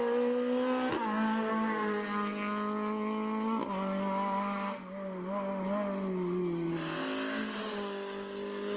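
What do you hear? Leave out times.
Rally car engines driven flat out, starting with a Ford Escort Mk2, several cars passing one after another. Each engine climbs in pitch, breaks off at a gear change or a lift for a corner, and climbs again.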